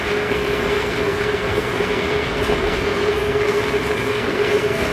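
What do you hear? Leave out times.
Onboard sound of a Korail Line 4 electric train with Alstom traction equipment running at steady speed: a constant whine of unchanging pitch over the rumble and clatter of wheels on rail.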